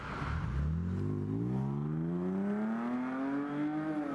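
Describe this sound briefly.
BMW Z4 with an aftermarket TRR full exhaust system accelerating hard.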